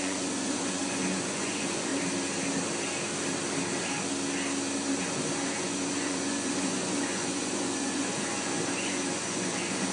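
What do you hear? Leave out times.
OMNI CNC router engraving a wood board: the spindle runs with a steady whine over the even noise of the cutting and of the dust-extraction vacuum drawing through its hose.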